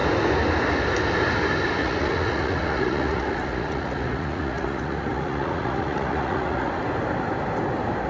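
Jet engine noise of a Boeing 737-800 on its landing roll-out, a steady rush of sound that fades gradually as the airliner rolls away down the runway.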